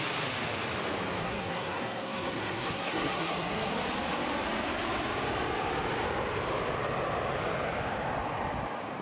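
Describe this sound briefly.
A Boeing 737-800's CFM56-7B turbofan engines on landing approach, flying low directly overhead: a loud, steady jet roar with a thin whine.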